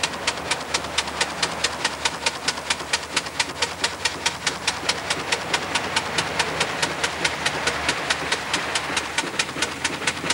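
Live-steam model Fowler steam engine running under load while winching, its exhaust chuffing in a steady rhythm of about five beats a second.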